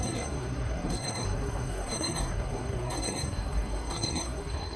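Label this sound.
thermometer alarm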